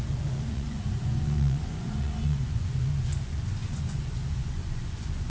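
Steady low rumble of background noise, with a few faint ticks about halfway through.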